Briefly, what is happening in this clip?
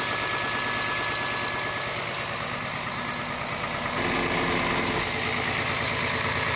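Scania R truck's diesel engine idling steadily, heard close up in the open engine bay.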